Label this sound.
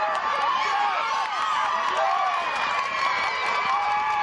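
crowd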